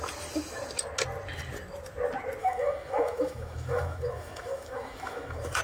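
A screwdriver clicking and scraping against a chainsaw's chain-tension screw and bar nuts while the chain tension is adjusted, with sharp metallic clicks about a second in and near the end. Faint animal calls in the background.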